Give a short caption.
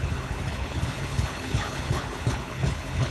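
A freight train of open box wagons passing at a steady speed: a continuous rumble with wheels clicking over the rail joints in regular groups.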